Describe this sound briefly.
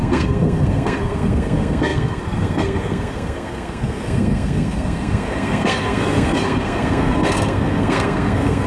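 Passenger coaches rolling past, their wheels clicking over rail joints.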